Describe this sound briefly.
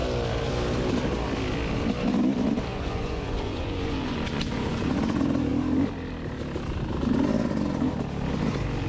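Dirt bike engine being ridden on the trail, its pitch rising and falling continually as the throttle is worked on and off.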